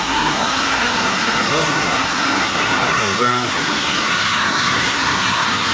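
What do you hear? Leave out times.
Oxy-fuel cutting torch burning with a steady, loud hiss as it cuts through suspension bracket bolts seized with rust.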